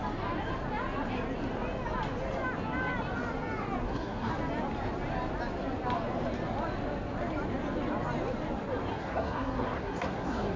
Xanthi, Greece - Big bazaar ambience
Bazaar ambience recorded in Xanthi, Greece on Saturday morning. The bazaar
takes place in the centre of the city each Saturday and it is renowned for
its oriental character and the diversity of merchandise on display filled
with colours, sounds and life.